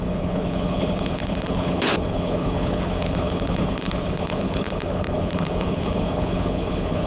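Steady in-flight drone of a Cabri G2 helicopter's piston engine and rotors heard inside the cockpit, a constant hum with no change in pitch. A single sharp click comes a little over one and a half seconds in, and a few faint ticks follow around three and a half to four and a half seconds in.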